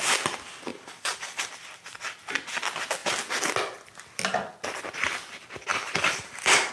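Thin foam packing sheet being unrolled and peeled off a new handsaw: faint, irregular rustling and crinkling, with a single sharp click about six and a half seconds in.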